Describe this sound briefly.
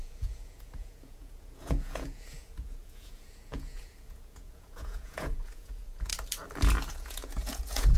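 Hands unwrapping and opening a cardboard box of trading cards: scattered knocks and taps on the table mixed with crinkling and tearing.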